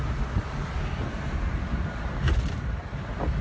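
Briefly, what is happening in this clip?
Road, engine and wind noise inside a 1960 Plymouth Belvedere cruising at highway speed: a dense steady rumble with hiss.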